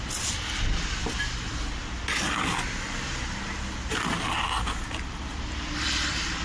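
Hand-mixing of wet cement mortar with marble grit in a plastic bucket: a metal rod and trowel scraping through the mix in a few separate strokes, with one sharp knock against the bucket about halfway through.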